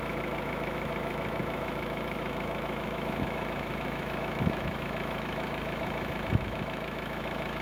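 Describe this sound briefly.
A car engine running steadily.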